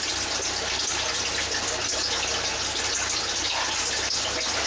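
Water bubbling and trickling in a bottle of brine shrimp, many small irregular drips and pops, over a steady low hum.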